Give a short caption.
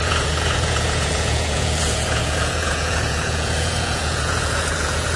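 Two small diesel farm tractors running under load, hitched one ahead of the other, hauling a heavily loaded sugarcane trolley. A steady low engine drone that slowly fades as they pull away.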